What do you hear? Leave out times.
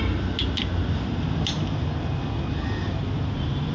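Scattered light metallic clicks and clinks as the oil pump drive chain and sprocket of a Toyota 2ZR engine are fitted by hand, five sharp ticks spread over a steady low hum.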